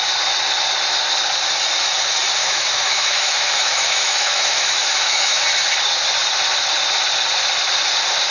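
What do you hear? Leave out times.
Sawmill band saw running and cutting through wooden planks: a loud, steady high-pitched whine that holds an even level throughout.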